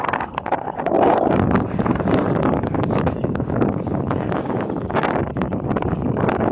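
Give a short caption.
Wind buffeting the camera microphone, with rustling footsteps through dry field grass.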